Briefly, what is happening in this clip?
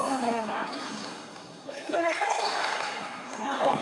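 A basketball bouncing on a sports hall court during a game, with players' voices calling out and echoing in the large hall.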